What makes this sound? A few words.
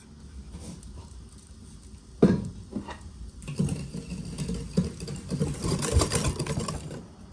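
cat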